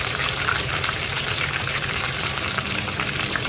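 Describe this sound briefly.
Chicken drumsticks frying in bubbling oil in a pan: a steady, dense sizzle with many small crackles.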